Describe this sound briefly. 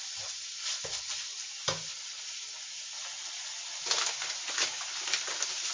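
Minced meat sizzling steadily in a frying pan, with a wooden spatula stirring and scraping it and knocking against the pan now and then.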